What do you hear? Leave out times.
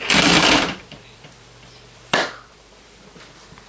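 Plastic miniature parts being handled on a cutting mat.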